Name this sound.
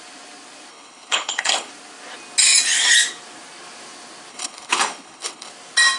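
spoon and dishes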